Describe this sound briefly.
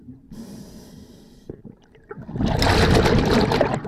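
Scuba diver breathing underwater through a regulator.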